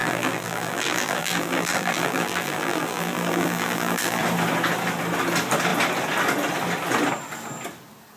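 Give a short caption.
Genie garage door opener running, its motor humming steadily under rattling clicks as it raises the door.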